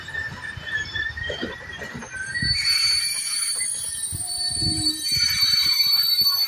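Passenger train carriages rolling slowly into a station platform, the wheels knocking and rumbling; about three seconds in, a loud, steady, high-pitched wheel squeal sets in as the train slows to a stop.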